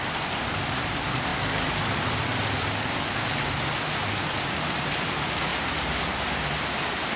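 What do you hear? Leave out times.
Steady rain falling, an even hiss of drops with scattered individual drop ticks.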